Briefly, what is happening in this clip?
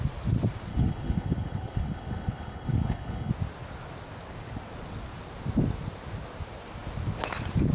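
Wind buffeting the microphone in uneven gusts.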